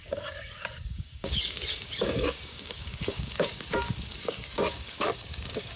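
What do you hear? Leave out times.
Food sizzling in hot oil in a pan as it is stirred, with a spoon clicking and scraping against the pan.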